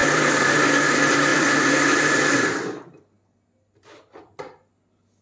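Electric mixer grinder running at full speed, grinding boiled spinach into a paste; it is switched off about two and a half seconds in and winds down. A few light knocks follow as the jar is handled.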